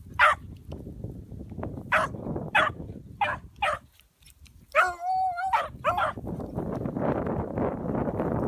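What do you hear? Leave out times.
Two beagles baying as they run a rabbit's trail.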